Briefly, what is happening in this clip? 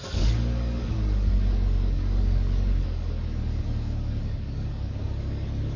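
Chevrolet Equinox engine cranking briefly and starting.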